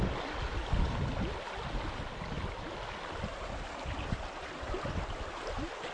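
A small mountain stream running steadily, with gusts of wind buffeting the microphone.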